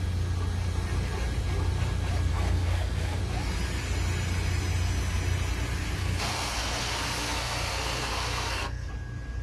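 A cordless drill with a step bit cuts through a steel motor-mount rail to make a new mounting hole, over a steady low hum. The cutting grinds louder about halfway through, is loudest for a couple of seconds, then drops off sharply about a second before the end.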